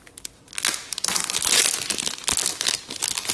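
A trading-card pack's wrapper being torn open and crinkled by gloved hands: a run of crackling from about a second in until near the end.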